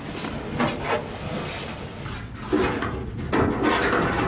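Fresh wood chips being raked out of a tree-service chip truck's tipped box: a series of separate scrapes and rustling slides as the chips pour onto the pile.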